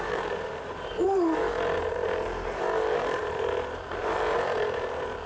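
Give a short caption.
Corded handheld electric massager running with a steady motor hum.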